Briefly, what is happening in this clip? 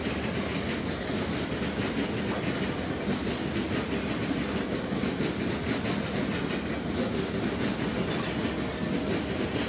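A freight train's covered hopper cars rolling past: a steady, unbroken noise of steel wheels running over the rails.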